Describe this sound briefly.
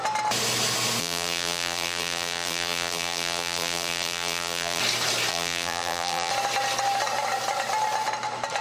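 Overcapping machine with its cap loader running on a container conveyor line.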